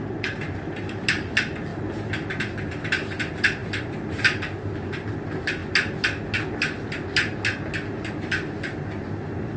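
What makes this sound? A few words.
clicks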